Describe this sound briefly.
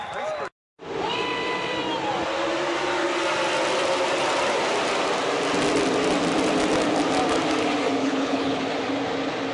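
A pack of NASCAR stock cars racing past at speed, their V8 engines running loud and continuous, with several engine pitches overlapping and shifting.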